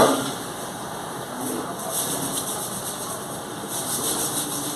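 A stainless-steel mixing bowl with a whisk in it is set down hard on a stone countertop just after the start, a sharp metallic clank that rings briefly. Then come two short stretches of faint scraping and rustling as the metal cake pan of batter is handled.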